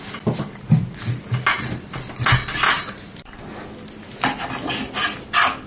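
A kitchen knife slicing raw moose meat, the blade scraping and tapping on a stone cutting board in a series of short strokes, roughly one a second.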